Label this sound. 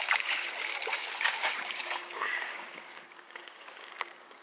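fish splashing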